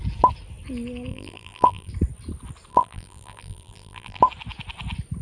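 Frogs calling at the water: four loud, sharp plopping notes about every second and a half, with quieter rapid trills and a short croak between them. A thin, steady high tone runs underneath.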